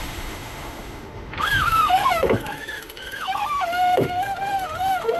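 Genoa furling gear being worked under load: a wavering squeal starting about one and a half seconds in, with three sharp knocks.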